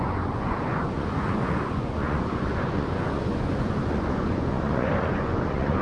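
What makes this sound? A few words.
ocean waves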